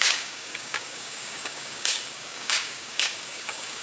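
Sharp, short knocks at irregular intervals, the loudest about a quarter of a second in and three more in quick succession near the end, over a steady background hiss.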